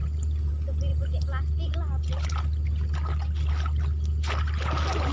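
Pond water sloshing and splashing as a person wades and shakes a wire-mesh basket through the water, with a louder run of splashes near the end. A steady low rumble and faint voices lie underneath.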